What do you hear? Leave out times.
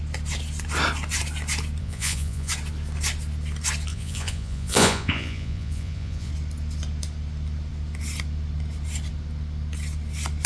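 Trading cards being handled and slid one past another in the hands, faint rustles and small clicks over a steady low hum.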